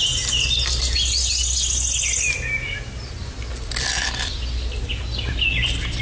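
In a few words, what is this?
birds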